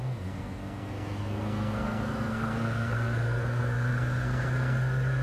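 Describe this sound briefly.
Isuzu 1.9-litre turbodiesel with an aftermarket twin-turbo kit pulling hard under full throttle, heard from inside the cab.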